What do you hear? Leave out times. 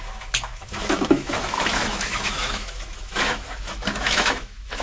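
Wooden planks and torn plastic sacking being shifted and pulled aside by hand in a cluttered storeroom: continual rustling and scraping with sharp wooden knocks.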